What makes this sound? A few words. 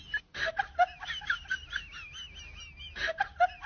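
sound effect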